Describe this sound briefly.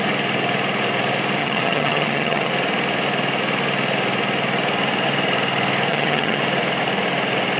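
Movie film projector running: a steady, unchanging mechanical hum and whir from its motor, fan and film transport.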